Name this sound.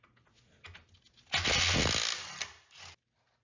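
impact wrench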